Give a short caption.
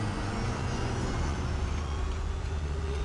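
Fokker 100's rear-mounted Rolls-Royce Tay turbofans heard from inside the cabin, running with a steady drone and whine.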